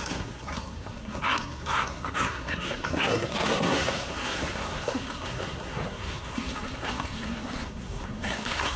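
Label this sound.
dog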